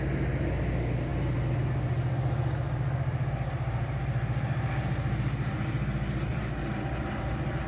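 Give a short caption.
A Caltrain commuter train rumbles past and fades away.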